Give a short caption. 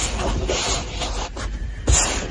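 A strip of fabric being handled and folded by hand on an ironing board: faint rustling and brushing.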